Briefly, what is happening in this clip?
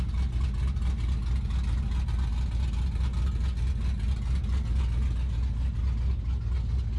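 Truck engine running steadily close by, a deep, even rumble with no revving.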